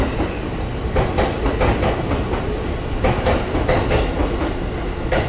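Train wheels running over rail joints: sharp clicks, mostly in close pairs, at uneven intervals over a steady low rumble.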